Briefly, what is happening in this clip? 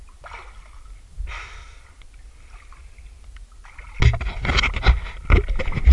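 Underwater sounds of a scuba diver in a flooded cave: a low rumble with short bursts of exhaled regulator bubbles.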